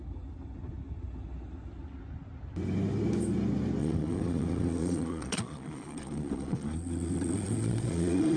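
Low off-road engine rumble. About three seconds in it gives way to a vehicle's engine revving up and down, heard from inside the cab as it drives through muddy ruts. A sharp knock comes midway, and a thin high whine near the end.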